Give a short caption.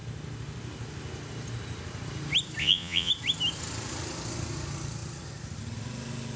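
Cucak ijo (a leafbird) singing in four bouts, each a quick run of sharp notes falling in pitch and ending in a short chatter.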